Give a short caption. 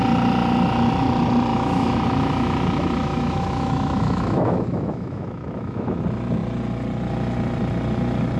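Small outboard motor on an inflatable boat running under way, with a steady engine note over the rush of water.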